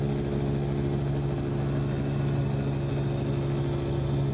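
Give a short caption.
SeaMax light amphibian's engine and propeller running steadily, heard from the cockpit.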